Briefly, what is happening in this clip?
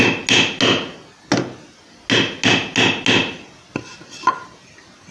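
Light hand-hammer blows on a blacksmith's anvil, forging a small copper snake.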